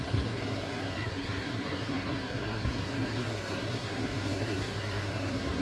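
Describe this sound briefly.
Chopped garlic sizzling as it is stir-fried in a nonstick frying pan and stirred with a silicone spatula, over a steady low hum.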